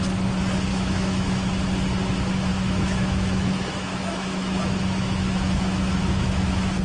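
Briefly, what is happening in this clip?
A car travelling steadily: even road and engine noise with a constant low hum.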